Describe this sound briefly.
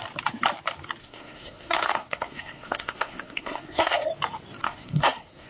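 A moulded block of dry, crunchy red sand being crumbled by hand, giving a run of irregular crisp crackles as it breaks apart, with loose sand pouring into a plastic tub.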